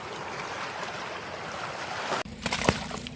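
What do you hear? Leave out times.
Pond water splashing and churning as a hooked fish thrashes at the surface while it is brought to a landing net.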